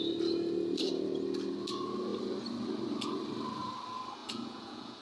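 Small sharp clicks and taps of metal and plastic, about five, roughly one a second, as a disposable lighter is refilled from a butane gas can, over a low hum that fades away.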